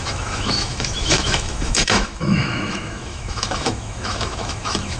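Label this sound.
cardboard box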